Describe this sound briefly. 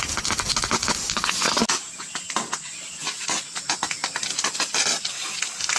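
Water jet from a garden hose spattering onto wooden floor slats as they are hosed down.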